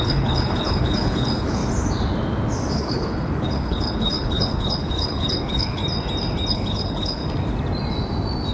Eckenheim, Frankfurt am Main, Deutschland - Morning Ambience with birds
Recording of the morning ambience at my trainstation. at this time of the year there are plenty of birds active in the morning. there is also the traffic in the background.
Frankfurt am Main, Germany, 23 March 2015